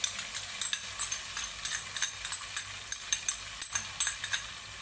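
Mutton, spices and curd sizzling in hot oil in a steel pressure cooker on a low gas flame: a dense, irregular crackle of spitting oil.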